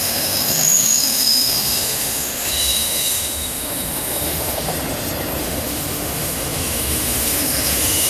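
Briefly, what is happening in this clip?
Freight train of autorack cars rolling past on a curve: the steel wheels squeal against the rail in high-pitched whines that come and go, over a continuous low rumble of the wheels on the track.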